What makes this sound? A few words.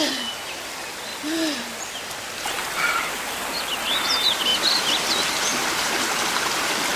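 stream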